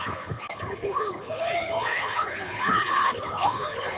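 A crowd of schoolchildren chattering and calling out all at once, many high voices overlapping, with a louder shout near the end.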